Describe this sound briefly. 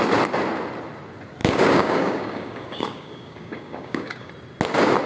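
Aerial fireworks bursting overhead.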